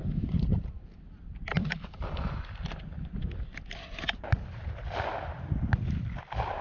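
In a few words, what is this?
shotgun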